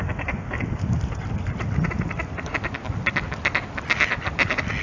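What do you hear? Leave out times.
Mallard ducks quacking. A rapid run of about eight loud quacks comes first.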